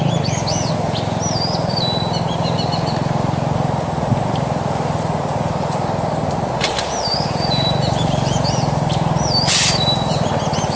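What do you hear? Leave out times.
Birds chirping in short repeated phrases, in several separate bouts, over a steady background hiss, with a few sharp clicks.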